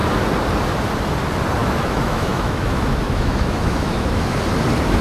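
Waves breaking against a concrete pier, a steady wash of surf with no single crash standing out.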